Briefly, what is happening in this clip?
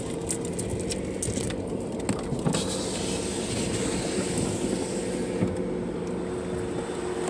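A vehicle's engine running steadily at low speed while crawling over a rocky dirt trail, heard from inside the cabin.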